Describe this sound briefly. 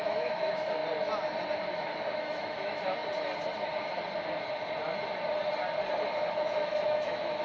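Delhi Metro Magenta Line train running between stations, heard from inside the car.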